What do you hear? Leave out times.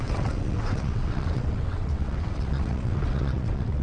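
Mountain bike descending a rough enduro trail at speed: wind rumbles on the microphone over tyre noise on dirt, with frequent knocks and rattles from the bike over rough ground.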